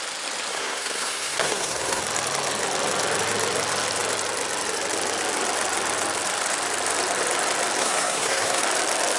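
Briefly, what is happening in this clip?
Tiny gasoline model engine, 3/8-inch bore and 1/2-inch stroke, running fast and steady as it drives a garden-railway locomotive.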